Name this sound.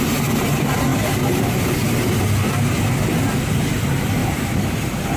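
steam train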